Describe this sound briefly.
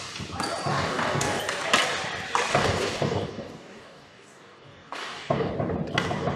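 Ball hockey being played on a gym's wooden floor: repeated sharp clacks and thuds of sticks and the ball against the floor, echoing in the large hall, with players' voices calling out indistinctly.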